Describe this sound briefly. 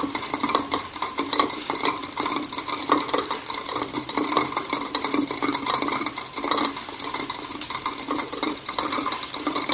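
A person tasting coffee: slurping it from a cup and swishing it noisily around the mouth, in a wet, scrubbing, irregular run of sounds.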